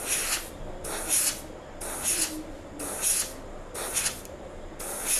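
Gravity-feed airbrush spraying black paint at about 30 psi in short hissing bursts, about one a second.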